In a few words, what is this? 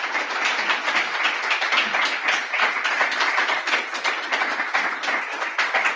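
audience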